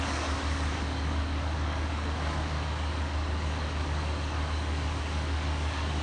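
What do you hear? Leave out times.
Steady low rumble of building-site background noise, with faint humming tones wavering in and out.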